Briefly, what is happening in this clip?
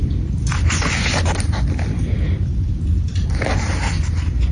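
Pages of a graphic novel being turned by hand: faint paper rustles, a few separate turns, over a low room hum.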